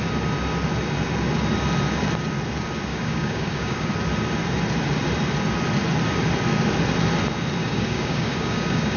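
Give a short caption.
Cabin noise of an ATR 72-200 turboprop airliner on approach: the steady drone of its propellers and Pratt & Whitney PW124B engines.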